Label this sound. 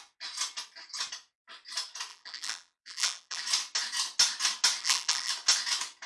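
3D print breaking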